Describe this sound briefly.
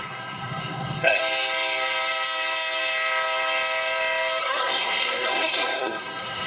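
Union Pacific SD70M diesel locomotive's air horn sounding in a series of blasts, two long, one short.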